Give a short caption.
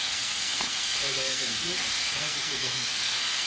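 Oxy-fuel cutting torch cutting steel auger flighting.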